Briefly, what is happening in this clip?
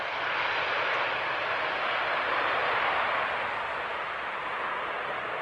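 Airbus A330-200 twin-engine jet taking off at full thrust and climbing away. The roar builds as it passes.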